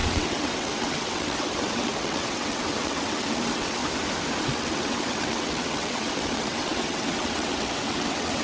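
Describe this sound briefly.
Mountain creek water rushing steadily over rocks in small cascades.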